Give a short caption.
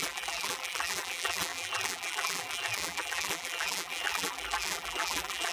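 Nerf N-Strike Vulcan EBF-25 belt-fed dart blaster firing on full auto under battery power.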